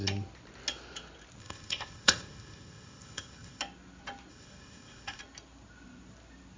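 Sharp metallic clicks and clinks, about eight scattered over six seconds, the loudest about two seconds in, as valve springs on a 2.2-litre turbo cylinder head are pressed down with a drill-press spring compressor and the valve keepers are picked off with a magnet.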